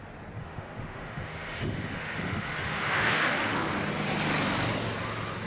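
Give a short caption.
Harley-Davidson V-twin cruiser motorcycle passing by on a highway.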